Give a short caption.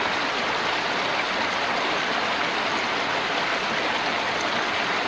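Small forest stream running steadily over mossy rocks in a little cascade, an even, unbroken rush of water.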